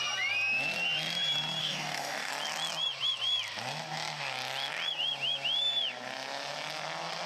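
Rally car engine revving high, its pitch climbing and dropping through gear changes as the car drives past. Two quick runs of short high-pitched tyre squeals come about two and a half and four and a half seconds in.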